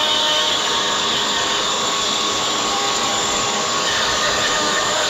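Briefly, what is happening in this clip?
A homemade CNC router's spindle running at full speed with a steady high whine as it cuts a part out of plywood.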